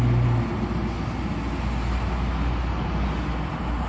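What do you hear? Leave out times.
Heavy road traffic: diesel semi-trucks and pickups pulling away through an intersection, engine notes rising and falling several times as they accelerate, over a steady low rumble.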